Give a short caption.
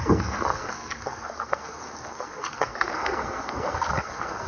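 Water lapping and splashing around a canoe as it is paddled, with scattered small clicks and a few low thumps.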